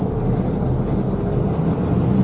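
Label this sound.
bus engine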